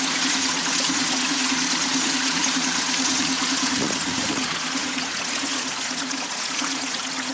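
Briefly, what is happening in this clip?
Water rushing and splashing along the hull of a pedal-powered catamaran under way. A steady low hum runs underneath throughout.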